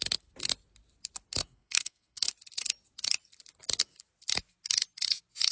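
Metal 42cosmo Mechanical fidget slider being slid back and forth, snapping into its detents with an irregular run of sharp clicks, about three or four a second.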